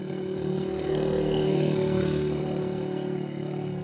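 Motor vehicle engine running steadily, growing louder over the first couple of seconds and then easing off, like a vehicle passing on the road. A brief sharp high chirp sounds at the very start.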